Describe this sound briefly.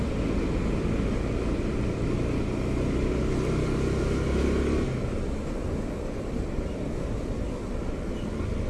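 Steady low engine rumble and road noise of slow traffic close behind a city bus.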